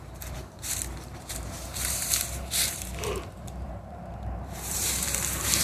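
Footsteps crunching through dry fallen leaf litter, irregular steps with a lull in the middle and denser crunching near the end.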